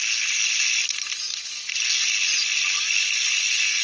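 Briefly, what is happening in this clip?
Diamond sharpening stone, 800 grit, rubbed back and forth along a steel kitchen-knife blade: repeated scraping strokes of abrasive on metal.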